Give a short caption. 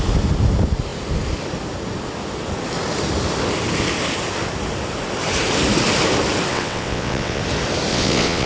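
Sea surf breaking and washing up a sandy beach.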